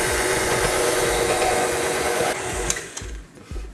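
Stand mixer motor whirring steadily as its paddle works a stiff craquelin dough of butter, sugar, flour and almond flour. The motor is switched off about two and a half seconds in and winds down, leaving a few soft knocks.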